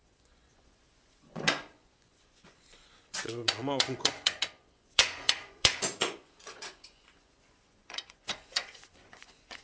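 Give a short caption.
Metal tools clinking and knocking on the steel cotter pin and nut of a vintage Göricke bicycle's cottered crank as the rusty cotter is worked loose and removed.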